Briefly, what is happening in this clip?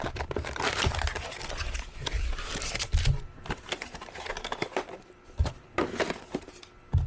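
A cardboard trading-card hobby box being torn open and its foil card packs crinkling as they are handled and stacked, in irregular bursts of tearing, rustling and light clicks.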